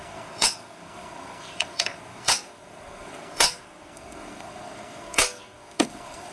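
A metal punch is tapped into the plastic front panel of a CB radio to make a small dimple, so the drill won't wander. There are four sharp, ringing taps spaced about a second apart, with a few lighter taps between them.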